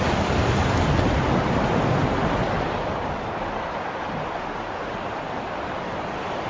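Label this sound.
waves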